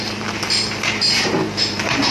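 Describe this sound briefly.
White plastic forks and spoons picking and scraping at fried chicken in cardboard boxes, with a few sharp clicks and soft rustling of paper wrappers, over a low steady hum.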